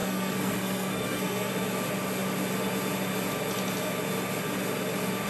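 CAMaster CNC router's axis drive motors humming steadily as the gantry carries the router head over to the tool length measuring switch during switch calibration. The hum stops shortly before the end.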